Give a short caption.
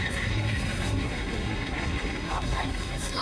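People talking in the background over a steady low rumble.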